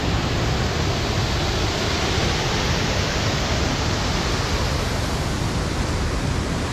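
Waterfall and rushing muddy river water, a steady, loud, even rush with a heavy low rumble.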